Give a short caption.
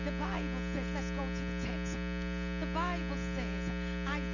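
Steady electrical mains hum with a buzzy stack of overtones, with faint scattered sounds and light clicks over it.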